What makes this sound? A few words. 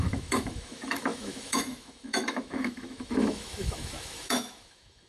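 bamboo splitting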